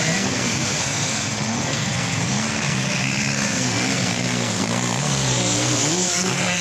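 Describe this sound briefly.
Off-road racing motorcycle engines revving, the pitch rising and falling again and again as the bikes race.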